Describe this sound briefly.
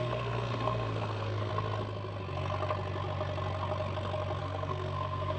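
JCB 3DX backhoe loader's diesel engine running steadily under load while its backhoe arm hauls a trailer stuck in sand.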